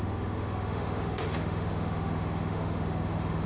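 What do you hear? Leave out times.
Masport Contractor petrol push mower engine running at speed.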